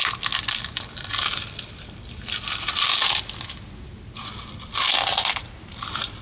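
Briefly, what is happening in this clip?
Monkey nuts (peanuts in their shells) being crushed and cracked between the hands close to a microphone.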